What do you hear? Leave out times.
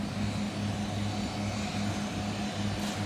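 Airport apron noise while a twin-engine jet airliner taxis: a steady low engine hum that pulses rhythmically under a constant rush of noise.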